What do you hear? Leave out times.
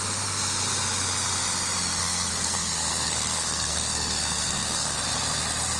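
A John Deere diesel farm tractor running at full throttle under heavy load as it pulls a weight-transfer sled, its engine note steady and loud throughout and the stack blowing black smoke.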